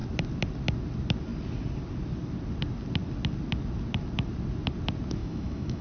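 Plastic stylus tip tapping and clicking on a tablet's glass screen while numbers are handwritten: a dozen or so sharp, irregular clicks over a low steady hum.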